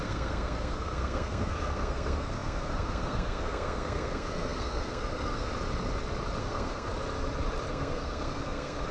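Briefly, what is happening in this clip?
Yamaha Lander 250 single-cylinder motorcycle engine running low while creeping and waiting in traffic.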